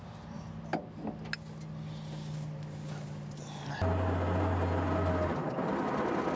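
A few metallic clinks over a steady low engine hum as a recovery line is rigged on an overturned pickup. About three and a half seconds in, a louder engine running close by with a steady whine: the Dodge M37 wrecker's flathead six.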